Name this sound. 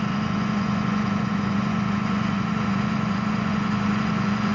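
traffic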